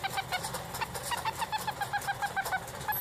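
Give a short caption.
Week-old meerkat pups squeaking.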